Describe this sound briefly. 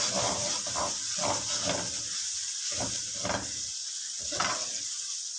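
Sliced onions sizzling in hot oil in a metal karahi, the oil hot enough that the onions fry at once.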